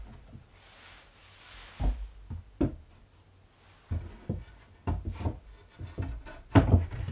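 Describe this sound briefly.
A wooden shelf board knocking and bumping against wooden brackets and the wall as it is worked into a tight fit: a series of irregular thuds.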